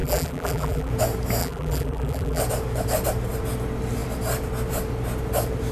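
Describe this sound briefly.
Pencil sketching on paper: many short, scratchy strokes in quick irregular succession, over a steady low hum.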